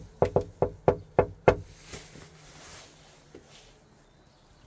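A door being knocked six times in quick succession, sharp separate raps over about a second and a half.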